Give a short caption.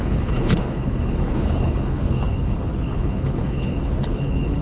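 Steady road-traffic noise, picked up by the drone's onboard camera while its motors are idle.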